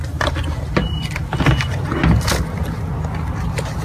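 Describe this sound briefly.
Scattered clicks, taps and rattles of plastic and metal parts being handled inside an opened car door, over a steady low hum.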